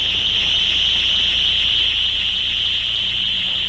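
A steady, high-pitched chirring drone, like an insect trill, holding level throughout, with a low steady electrical hum beneath it.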